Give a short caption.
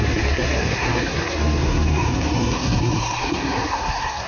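Diesel engine idling with a steady low rumble.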